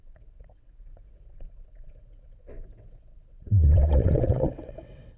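Underwater recording of a scuba diver's regulator exhaling: one rush of bubbles lasting about a second, about three and a half seconds in, over a faint background of scattered small clicks and crackles in the water.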